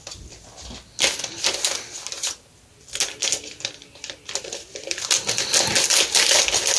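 Packaging crinkling and crackling while it is handled and cut open with dull scissors that struggle to cut. The crackles are scattered at first and grow denser over the last two seconds.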